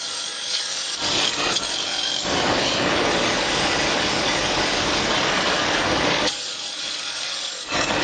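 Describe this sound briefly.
Belt-driven stave mill machinery (stave saw and jointer) running steadily while cutting spruce barrel staves: a constant machine hum under the noise of blades going through wood.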